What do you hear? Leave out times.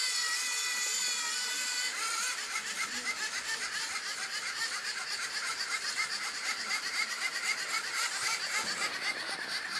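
Geared servo motors of a LEGO Mindstorms NXT line-following robot whining as it drives along a line, the pitch wavering up and down as the motors speed up and slow to steer.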